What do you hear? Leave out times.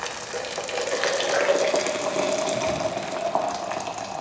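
Hot water poured from a kettle into a glass pitcher: a steady splashing stream whose tone rises as the pitcher fills.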